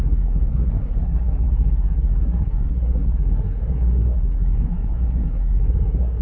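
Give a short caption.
High-speed ferry's engines running at cruising speed, heard from inside the passenger cabin as a loud, steady low drone with a faint steady whine above it.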